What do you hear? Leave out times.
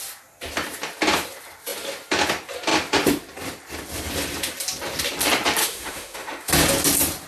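Bubble wrap, plastic packing and a cardboard box being handled and pulled open: irregular rustling and crinkling, with louder crackles and scrapes now and then.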